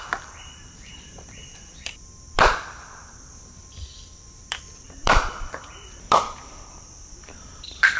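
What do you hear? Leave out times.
Plastic film canisters loaded with runny paint and half an Alka-Seltzer tablet popping one after another as gas pressure from the fizzing tablet blows their caps: about fifteen sharp pops at irregular intervals, some with a short splattering tail.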